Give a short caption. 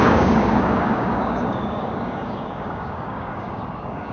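Outdoor traffic noise.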